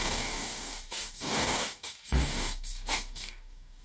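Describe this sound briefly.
Shoe-cleaning sounds.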